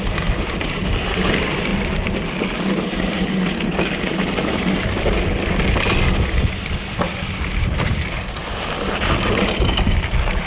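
Mountain bike (a 2014 Giant Trance 3) riding over a rocky, gravelly desert trail: the tyres crunch over loose stones, with many quick rattles and knocks from the bike, and a low rumble of wind buffeting the microphone.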